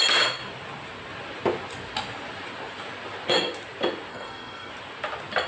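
Ornaments and a small picture frame being set down and shifted on the glass shelves of a corner stand: a run of sharp clinks and knocks. The loudest, with a brief ring, comes just after the start, and another comes about three seconds in.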